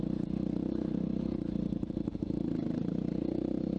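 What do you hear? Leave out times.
Yamaha YZ dirt bike engine running at steady, even revs, heard up close from a helmet camera.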